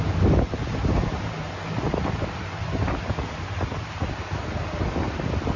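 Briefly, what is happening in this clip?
Tour boat underway.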